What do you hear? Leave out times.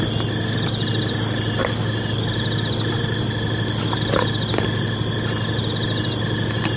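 A night chorus of crickets and other insects trilling steadily at several pitches, over a steady low hum. A few short clicks and knocks stand out now and then.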